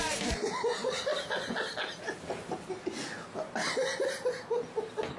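A man laughing in quick, short, repeated bursts.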